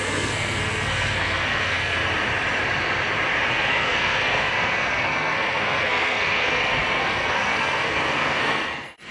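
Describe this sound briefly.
Airbus A320 jet engines running at taxi power while the airliner turns to line up for takeoff.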